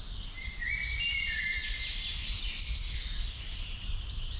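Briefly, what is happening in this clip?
Several songbirds singing and chirping in a leafy woodland, with short phrases repeated now and then, over a low steady background rumble.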